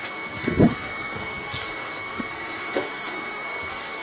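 Soft handling sounds of small items being put away on a wooden shelf: a dull knock about a second in and a few light taps, over a faint steady high-pitched whine.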